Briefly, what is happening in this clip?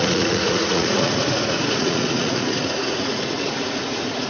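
HO scale model trains running on layout track.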